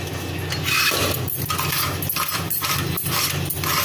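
Steel sev press (sancha) being handled and fitted together, giving a run of light metallic clinks and knocks from about one and a half seconds in, over a steady low hum and hiss.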